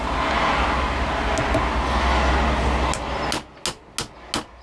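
A hammer strikes a hand impact screwdriver in a run of sharp metallic blows, about three a second, starting about two and a half seconds in. The blows are nipping up the screws on a Bosch starter motor's end housing.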